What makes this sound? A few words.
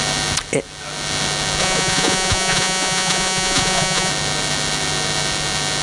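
mains hum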